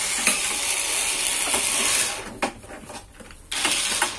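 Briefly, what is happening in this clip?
Screwdriver driving screws into the metal side panel of a coffee machine, heard as a steady mechanical whirring and ratcheting. It comes in three runs.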